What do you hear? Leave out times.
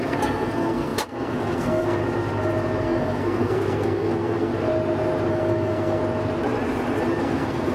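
Kubota M4 tractor's diesel engine running steadily.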